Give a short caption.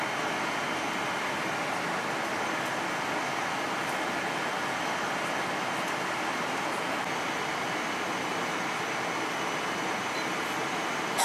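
Steady roar of airliner cabin noise inside a Boeing 777-300ER in flight, the even rush of airflow and engines.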